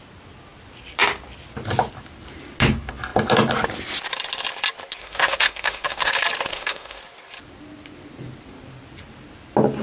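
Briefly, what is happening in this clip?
Hand work on small metal parts: scattered light clicks and scrapes.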